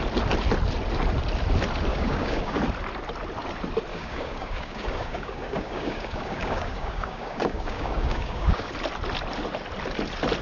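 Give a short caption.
Wind buffeting the microphone and water splashing along the hull of a small sailing dinghy under way on choppy water.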